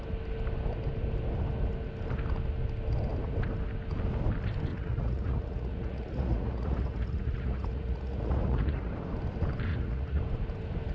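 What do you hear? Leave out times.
Vehicle driving on a gravel dirt road: a steady low rumble of tyres and engine, with stones clicking and popping under the tyres.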